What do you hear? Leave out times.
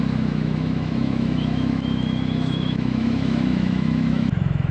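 Yamaha motorcycle engine running steadily at low speed in city traffic, with wind and street noise around it.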